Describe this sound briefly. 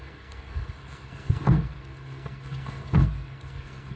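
Hands kneading a stiff flour-and-ghee dough in a plastic basin.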